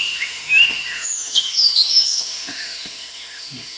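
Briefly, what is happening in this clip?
Several wild birds calling together in a busy chorus of short whistled notes, most of them falling in pitch and overlapping.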